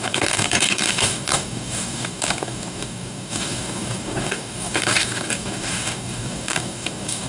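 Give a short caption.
Handling noise from a plastic Blu-ray case and its discs.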